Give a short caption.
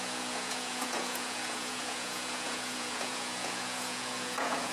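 A few light knocks and clicks as bolts, washers and a plastic electric-fan shroud are handled and fitted against an aluminium Fluidyne radiator, over a steady background hum.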